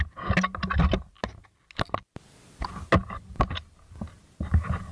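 Irregular sharp knocks and scraping against the hull of a small wooden outrigger fishing boat, with water splashing alongside.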